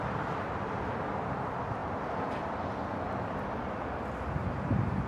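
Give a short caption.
Steady road traffic noise from cars passing on a multi-lane road.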